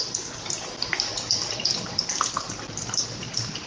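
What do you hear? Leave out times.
Breaded croquettes frying in hot oil in a frying pan: the oil bubbles and crackles with many small, irregular pops, over a faint steady low hum.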